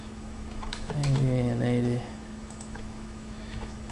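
Light computer keyboard and mouse clicks as parameter values are typed in, a few sharp taps about a second in and again near three seconds. About a second in, a man's voice holds one drawn-out hesitation sound for about a second.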